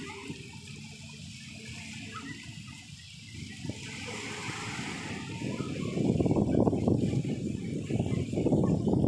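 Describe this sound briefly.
Small waves washing onto a sandy beach among boulders, with wind on the microphone rising and falling in uneven surges.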